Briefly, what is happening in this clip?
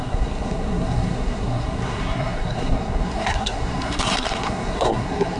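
Steady engine hum of a running Honda portable generator.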